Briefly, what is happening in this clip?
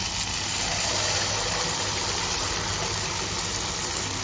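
Wheat-flour and jaggery batter deep-frying in hot oil in a steel pan, giving a steady, even sizzle.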